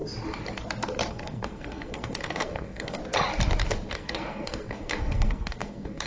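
Wire whisk stirring thick cake batter in a bowl, its wires clicking and tapping irregularly against the bowl.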